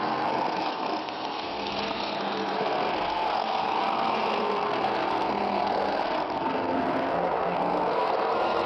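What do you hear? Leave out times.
Several demolition race trucks racing around an oval track, their engines revving up and down continuously as they lap.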